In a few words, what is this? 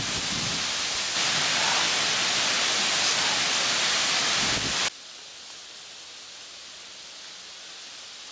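wind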